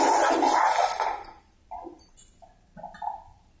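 A steel ladle stirring and scraping thick curry in a metal kadhai, with one sharper clink about a second in. It stops after about a second and a half, leaving only a few faint brief sounds.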